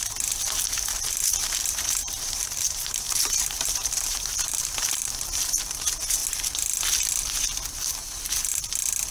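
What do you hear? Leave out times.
Bicycle tyres rolling over dry fallen leaves and gravel: a steady crackling crunch made of many small clicks.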